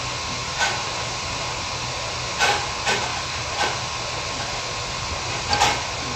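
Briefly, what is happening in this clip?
Lemon peel rubbed on a flat metal hand grater: short scraping rasps, about six spread unevenly, as the yellow zest is grated off. A steady faint hiss lies under them.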